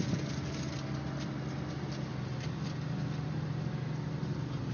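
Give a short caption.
Motor vehicle engine idling with a steady low hum, amid city street traffic.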